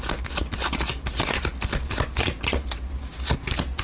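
A tarot deck being shuffled by hand: a run of short, uneven card clicks and slaps.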